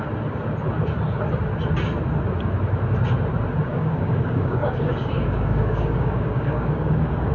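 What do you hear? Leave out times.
Cabin noise of a Solaris Urbino 8.9 city bus driving along a street.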